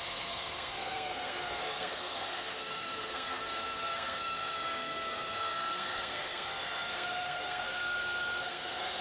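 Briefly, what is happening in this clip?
Evolution Rage 2 dry-cut chop saw cutting through steel stock in one long continuous cut: the motor and blade run at full speed with a loud, steady grinding screech and a high whine whose pitch wavers slightly as the blade bites into the metal.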